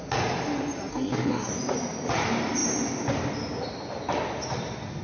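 Basketball game sounds in a gym hall: sharp bounces of the ball about once a second, with short high squeaks over a general echoing hall noise.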